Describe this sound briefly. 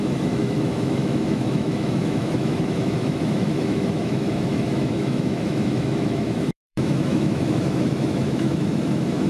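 Steady cabin drone of a Boeing 757 in flight, heard from a seat over the wing.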